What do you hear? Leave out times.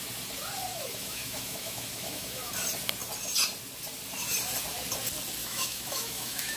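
Chopped onions frying in butter in an electric skillet, a steady sizzle.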